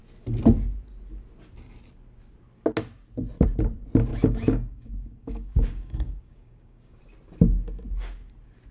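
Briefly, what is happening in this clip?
Power drill boring pocket holes through a Kreg pocket-hole jig into a wooden board: a brief burst.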